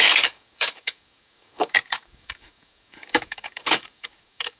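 Metallic clicks and clinks of a ratchet and socket working on the alternator mounting bolts: a short clatter at the start, then scattered, uneven clicks with a busier run about three and a half seconds in.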